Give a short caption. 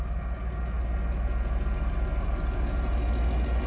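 Two TasRail DQ-class diesel-electric locomotives hauling a loaded coal train, passing close by with a steady, heavy engine rumble.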